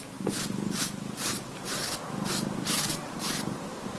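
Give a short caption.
A cat chewing and licking a catnip toy.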